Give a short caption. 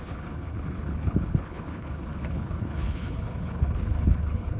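Safari vehicle's engine running with a steady low hum and rumble.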